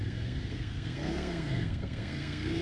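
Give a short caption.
Adventure motorcycle engine running under way, its revs rising and falling again and again as the throttle is worked.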